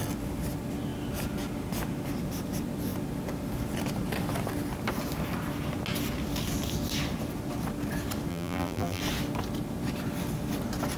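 Paper being folded and handled: faint rustling and creasing of the cut-out paper pieces of a sundial craft, with scattered soft clicks against a tabletop, over a low steady hum.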